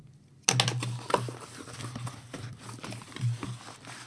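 Cardboard shipping case being opened and handled: flaps scraping and rustling, with irregular sharp taps and clicks that start suddenly about a second in.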